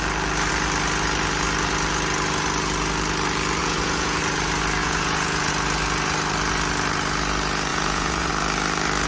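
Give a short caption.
Old Lorain cable shovel's diesel engine running.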